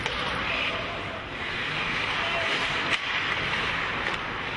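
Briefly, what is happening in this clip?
Ice hockey play: skates scraping and carving on the ice in a steady hiss.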